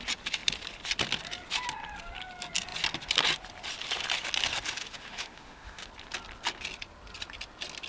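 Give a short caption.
Cats eating from an aluminium foil tray: a continuous run of faint clicks, chewing and lapping, with the tray ticking under their mouths.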